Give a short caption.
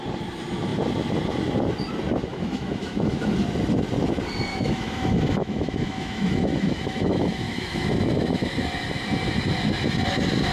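JR East 701 series electric train pulling in and running along the platform, its wheels clattering over the rail joints. A level-crossing warning bell rings steadily underneath.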